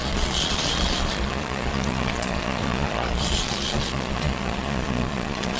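Sport-fishing boat's engine running steadily, with three short raspy spells from a big conventional fishing reel working under the load of a hooked dorado (mahi-mahi).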